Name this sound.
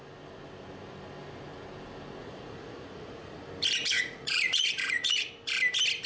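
myna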